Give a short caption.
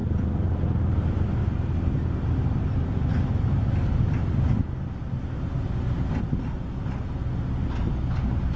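Hamm 3410 single-drum soil compactor's diesel engine running as the roller drives forward.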